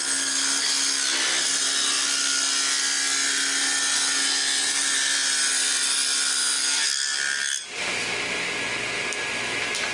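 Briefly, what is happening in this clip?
Table saw running and cutting a shallow groove along the edges of pine panels, a steady loud saw noise.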